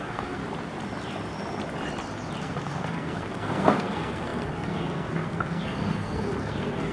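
Thick dried-anchovy curry simmering in a clay pot as a wooden spatula stirs and lifts it, with one louder stir about four seconds in.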